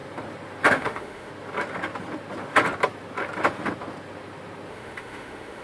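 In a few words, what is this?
printer gear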